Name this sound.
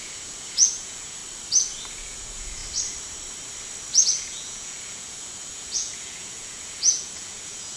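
bird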